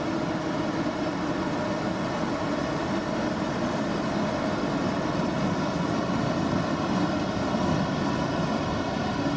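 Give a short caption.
Electric locomotive running steadily at a standstill.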